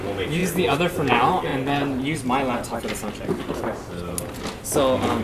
University of Colorado Boulder, UMC Glennmiller Ballroom - VSA Tet Show Rehearsal